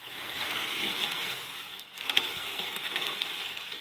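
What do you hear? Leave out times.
Serrated knife sawing through the crisp, baked lavash crust of a shakh pilaf, giving dense crackling and crunching.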